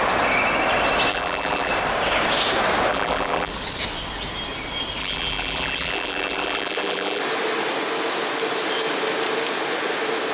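Rainforest ambience with several birds calling: many short, high chirps and whistles over a steady background hiss. The background shifts abruptly about three and six seconds in.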